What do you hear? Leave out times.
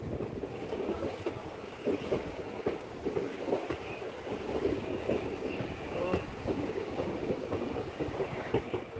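Passenger train running, its wheels clattering over the rail joints, heard from inside a carriage at an open window.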